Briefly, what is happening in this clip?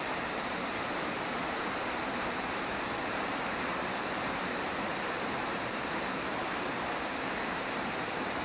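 Horsetail Falls rushing steadily: a constant, even noise of falling water plunging into its pool.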